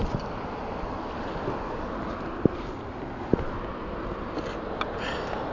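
Steady rushing noise of wind and water around a small boat, with two short low knocks a little past the middle.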